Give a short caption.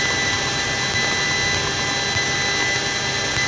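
Steady hiss with a constant electrical hum from the Cessna 172's cockpit intercom feed while the plane taxis, its engine kept low beneath the hiss.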